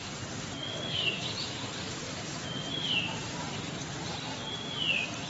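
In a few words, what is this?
bird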